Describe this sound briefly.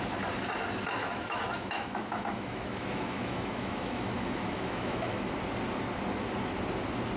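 Mixed vegetables sizzling in butter in a steel sauté pan.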